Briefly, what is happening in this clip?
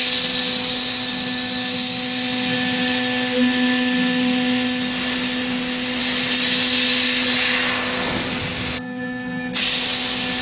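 CNC router spindle running at a steady high-pitched whine while its engraving bit cuts into a brass plate, over a constant hiss of cutting noise.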